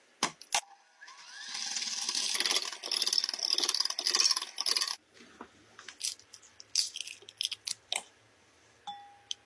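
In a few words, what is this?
kitchen bowls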